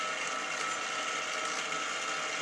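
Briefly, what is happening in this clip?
Small milling machine's spindle motor switched on, running steadily with an even whir and gear whine.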